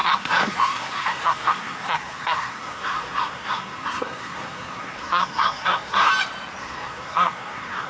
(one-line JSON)
{"title": "Almada, Portugal - Ducks", "date": "2017-04-14 17:18:00", "description": "Ducks and swans @ garden, Almada. Recorded with Zoom H6 XY stereo mic.", "latitude": "38.66", "longitude": "-9.17", "altitude": "12", "timezone": "Europe/Lisbon"}